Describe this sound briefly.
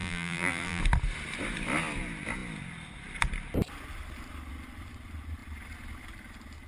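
Dirt bike engine revving up and down, heard through a helmet camera with wind rushing over the microphone.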